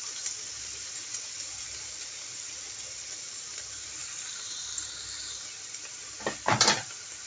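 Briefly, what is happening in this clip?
Beech mushrooms sizzling steadily in a hot nonstick frying pan, with a few short scrapes and knocks of a wooden spatula against the pan.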